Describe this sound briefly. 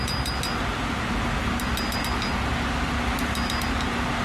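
Light hammer taps on a hot chef's knife blade lying on a steel anvil, straightening the blade. The taps come in four quick runs, each tap with a brief high ring from the anvil. A steady low hum runs underneath.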